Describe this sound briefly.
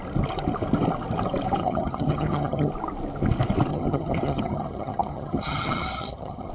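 Scuba diver breathing through a regulator, heard underwater: four short hissing inhales through the demand valve, with a low bubbling rumble of exhaled air between them.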